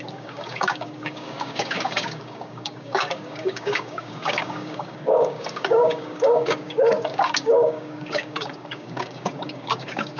Lithuania - Yacht Club
Recordist: Raimonda Diskaitė
Description: Near the yacht club on the coast of the lagoon. Floating boats, dogs barking and random passengers talking. Recorded with ZOOM H2N Handy Recorder.